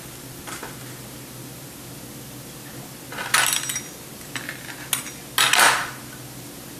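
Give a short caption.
Metal bakeware clattering on a counter: a baking sheet and pan being handled.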